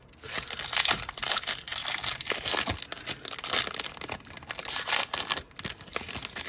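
Wrapper of a Topps Chrome basketball card pack crinkling and tearing as it is opened and handled by hand: a dense run of crackles that dies down near the end.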